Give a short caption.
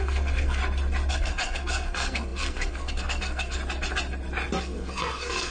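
Metal spoon stirring and scraping a flour-and-oil roux against the bottom and sides of a stainless steel pot in quick, continuous strokes. The roux is cooking on medium heat and browning toward a peanut-butter colour.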